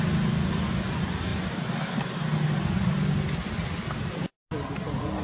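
Steady outdoor background noise with a low, even hum, broken by a brief gap of silence about four and a half seconds in.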